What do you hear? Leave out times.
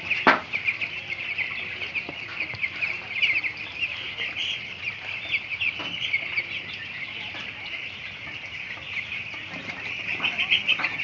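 A flock of young broiler chicks peeping continuously, many high chirps overlapping, with a few scattered sharp clicks or knocks.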